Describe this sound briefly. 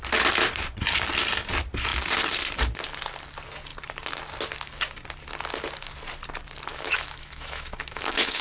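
Hands squeezing, pressing and poking thick white slime: a dense run of sticky crackling and squishing.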